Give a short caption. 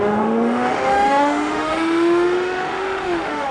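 Car engine revving hard while the car drifts on loose dirt, with tyre and skid noise.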